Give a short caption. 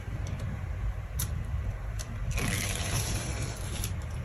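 Clear plastic screen-protector film being peeled off its backing sheet.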